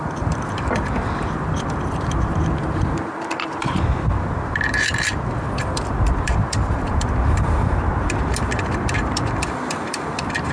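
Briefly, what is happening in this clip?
Small irregular clicks and light rattles as the HT lead boots are handled and pushed onto a new ignition coil pack, over a steady low background rumble.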